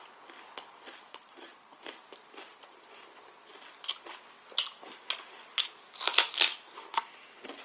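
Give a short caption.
Close-up chewing and crunching of raw carrot and chicken.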